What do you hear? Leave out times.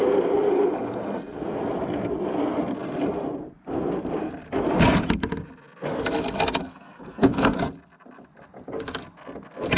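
1/10-scale Axial SCX10 II RC crawler driving over rough ground in stop-start spurts, with many knocks, thuds and scrapes.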